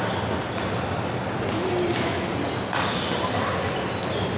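Badminton rackets striking the shuttlecock during a rally: two sharp hits, one at the start and one about three seconds in. Shoes give short squeaks on the court floor between them.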